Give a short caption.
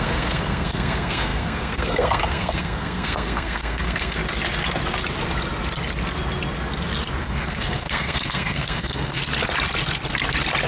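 Water trickling and splashing as cut fish pieces are washed by hand in a steel colander, with irregular wet clicks and squishes of fingers rubbing the fish.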